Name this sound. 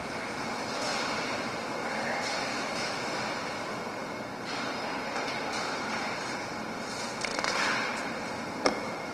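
congregation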